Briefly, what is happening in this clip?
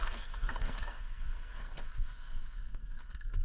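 Dry, dead Mexican fan palm fronds and leaf bases crackling, snapping and scraping as they are cut and pulled away from the trunk, in a dense run of irregular crackles.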